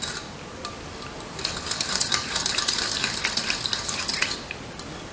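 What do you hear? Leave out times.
A spoon stirring yeast into water in a glass measuring jug: light clinks and scraping against the glass in two short bouts.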